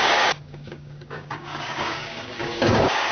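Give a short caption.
Steady rushing air from a laser engraver's built-in air assist blowing on the cutting head.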